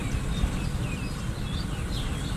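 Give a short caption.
Outdoor background noise: a steady low rumble with faint high chirps now and then, slowly growing quieter.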